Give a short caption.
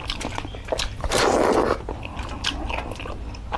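Close-up eating sounds of a person eating chicken curry by hand: biting, chewing and crunching, with many small clicks and a few louder, longer mouth sounds.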